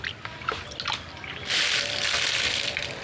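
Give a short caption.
Water sloshing and dripping in a bucket as leaves and a plastic dipper are rinsed in it.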